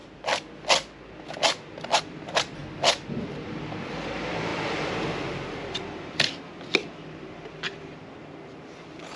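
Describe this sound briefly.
Metal palette knife working modeling paste on a board.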